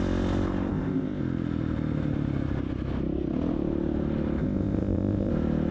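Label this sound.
motorcycle engine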